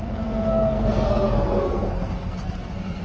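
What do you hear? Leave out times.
Heavy diesel truck engine idling with a steady low rumble.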